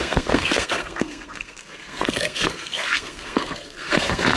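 Irregular rustling and knocks from a freshly weighed carp and its handling gear on the bank, the loudest cluster near the end.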